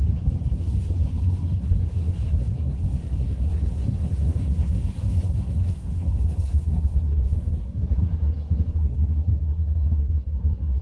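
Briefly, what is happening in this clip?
Freight train cars (boxcars, covered hoppers and gondolas) rolling past, making a loud, steady low rumble of steel wheels on rail.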